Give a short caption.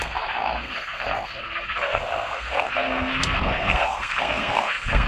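A chorus of many frogs croaking with overlapping, repeated calls, and a high evenly pulsed chirping running through much of it. A few low thuds come from movement close by.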